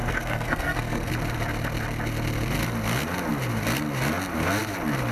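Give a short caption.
Model aircraft engine running steadily at idle, heard from the plane itself.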